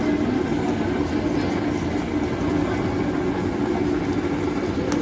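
Steady humming drone of an induction cooktop running under a pot of wontons at a rolling boil, with a faint click about four and a half seconds in.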